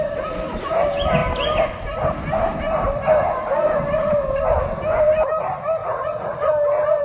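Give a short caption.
A pack of beagles baying together, several long voices overlapping without a break. This is a pack in full cry, running a rabbit on its scent trail.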